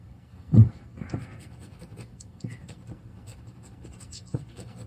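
Scratch-off lottery ticket being scraped with a small metal blade in many short, quick strokes. A dull thump about a second in is the loudest sound.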